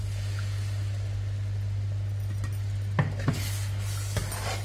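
Thick cashew paste pours from a steel mixer-grinder jar into a pan of simmering mushroom gravy, with a soft sizzle. From about three seconds in a metal spoon stirs and clicks against the pan, over a steady low hum.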